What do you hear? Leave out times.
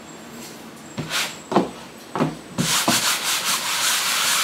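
Hands rubbing and smoothing cotton fabric down onto a glued cardboard heart, pressing it so the glue takes. A few short rustles and knocks come as the piece is handled and turned over.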